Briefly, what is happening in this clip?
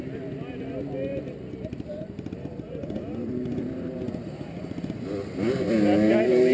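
Several dirt bike engines idling and revving in blips at a motocross start line, several pitches rising and falling over one another.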